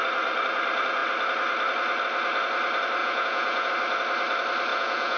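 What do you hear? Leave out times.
Sound system of a large-scale model B&O E8 diesel locomotive playing a steady diesel engine sound through its small onboard speaker, with no deep bass.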